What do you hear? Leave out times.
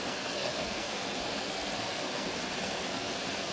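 Water pouring over a low stone weir: the steady, even rush of a small waterfall, with no breaks or changes.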